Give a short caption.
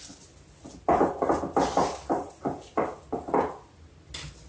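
Spatula scraping and knocking creamed butter-and-egg batter off electric mixer beaters, with the mixer switched off.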